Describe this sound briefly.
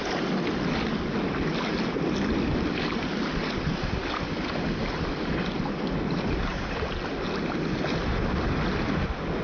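Sea water sloshing and splashing around a kayak in choppy water.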